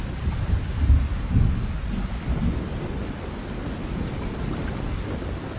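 Gusty wind rumbling on the microphone over a steady hiss of rushing floodwater, the strongest gusts near the start and about a second in.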